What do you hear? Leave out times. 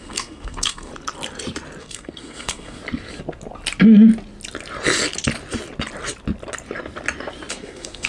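Close-miked eating of juicy momos (Nepali steamed dumplings): chewing, wet lip smacks and clicks, and sucking slurps of the juice from the dumplings.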